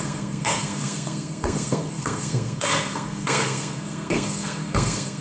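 Stainless-steel rolling pin rolling out a sheet of croissant dough, with a sharp metallic click at each stroke, about one every half second to second, over a faint steady hum.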